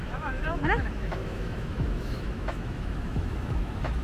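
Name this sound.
traffic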